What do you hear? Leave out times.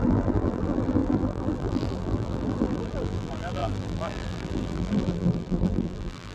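Nukeproof Mega mountain bike descending a wet dirt trail at speed.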